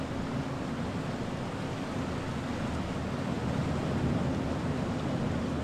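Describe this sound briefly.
A car moving slowly along a road: steady rushing road and wind noise with a low, steady engine hum.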